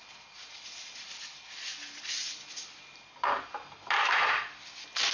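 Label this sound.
plastic bags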